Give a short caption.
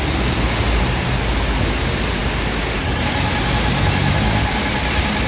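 A single-deck bus drives past close by with its engine running.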